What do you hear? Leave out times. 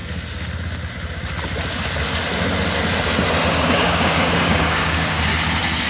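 Range Rover's engine driving through deep mud and puddles.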